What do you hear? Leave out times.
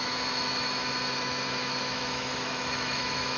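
Quint fire truck's engine and aerial ladder hydraulics running as the aerial is raised and extended: a steady drone with held whining tones.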